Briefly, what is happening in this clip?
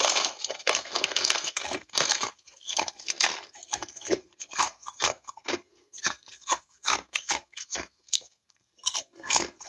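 Close-up crunching and chewing of thin sheets of frozen matcha ice: bursts of rapid sharp cracks as the ice is bitten and crushed between the teeth, broken by a few short pauses.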